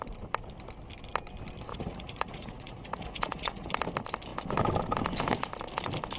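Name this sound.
golf cart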